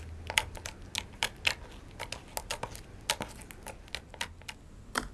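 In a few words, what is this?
slime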